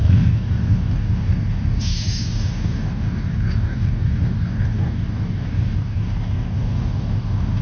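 A heavy cargo truck's engine running with a steady low rumble, and a short, loud hiss from its air brakes about one and a half seconds in.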